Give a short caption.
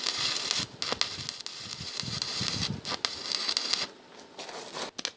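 Stick (arc) welding on a cast-iron pump housing with cast-iron electrodes.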